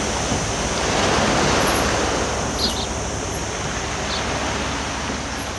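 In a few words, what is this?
waves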